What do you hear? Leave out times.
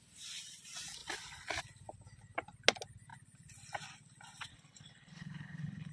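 Rice plants rustling and shallow muddy paddy water sloshing as hands grope between the stalks picking up freshwater snails.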